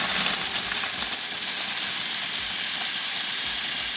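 Electric food processor running, its blade grinding Marie biscuits into fine crumbs: a steady motor whirr under a rushing hiss of crumbs whirling in the plastic bowl, a little louder at first.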